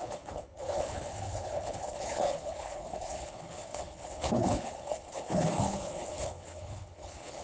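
Thin black plastic bag and plastic film crinkling and rustling as they are handled and pulled off a tray of soap, with a few sharper crackles along the way.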